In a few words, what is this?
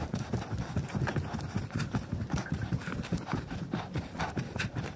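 footsteps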